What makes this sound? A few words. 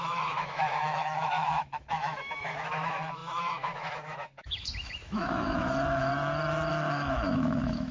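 geese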